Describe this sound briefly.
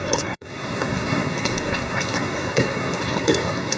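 Steel ladle clinking and scraping against a stainless steel pot while stirring chicken in its cooking liquid.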